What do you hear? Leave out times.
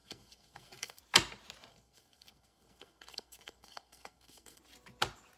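Tarot cards being shuffled and handled: a run of irregular clicks and snaps.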